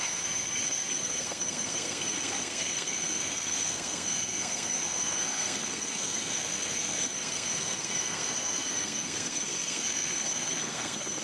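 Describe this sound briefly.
Heavy-lift crane helicopter hovering, its rotor and engines making a steady, unbroken drone with a high whine over it, heard from inside a car.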